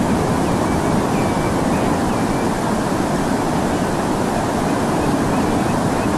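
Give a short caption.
Steady noise of distant North Sea surf, with a string of faint, short oystercatcher calls piping high above it.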